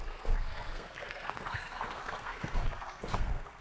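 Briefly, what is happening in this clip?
A shallow brook running over stones.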